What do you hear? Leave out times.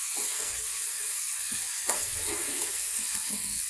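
Chopped tomatoes, carrots and onions sizzling in hot oil in an aluminium kadai while being stirred with a metal spoon, with occasional sharp taps and scrapes of the spoon against the pan.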